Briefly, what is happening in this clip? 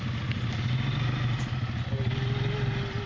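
Quad bike (ATV) engine running at low, steady revs as the quad creeps down a steep rocky slope.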